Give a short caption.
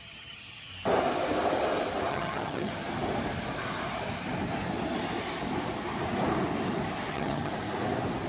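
High-pressure washer jet rinsing foam off a truck.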